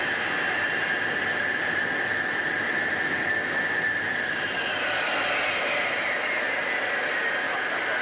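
Handley Page Victor's Rolls-Royce Conway turbofan jets running, heard from inside the cockpit: a loud, steady roar with a high whine that slowly falls in pitch from about halfway through.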